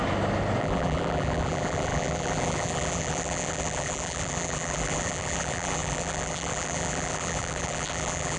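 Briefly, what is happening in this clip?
Steady mechanical drone of a dairy barn's large ventilation fans, with a constant low hum, and a few faint clicks here and there.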